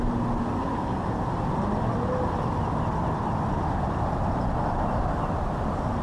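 Steady low rumbling outdoor noise, with a faint hum that rises slightly in pitch about half a second in and again near the end.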